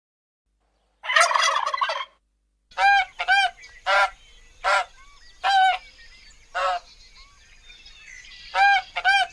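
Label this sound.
turkey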